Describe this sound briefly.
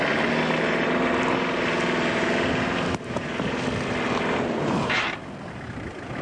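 Off-road 4x4's engine revving hard under load as the vehicle works through deep loose mud, its pitch climbing.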